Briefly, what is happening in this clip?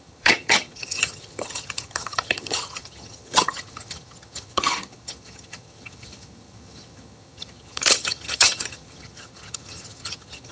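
Glossy slime squeezed out of a plastic jar and pulled and twisted by hand.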